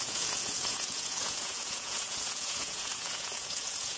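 Cut okra frying in hot oil in a frying pan over medium-high heat: a steady, crackling sizzle.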